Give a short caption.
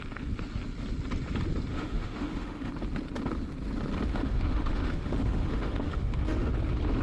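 Transition Patrol mountain bike riding fast down a dirt singletrack.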